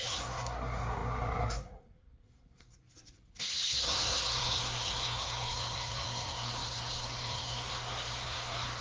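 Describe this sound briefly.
Airbrush hissing as it sprays paint, over a steady electric hum.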